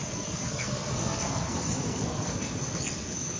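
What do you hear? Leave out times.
Steady outdoor background rumble with a thin, steady high tone running through it.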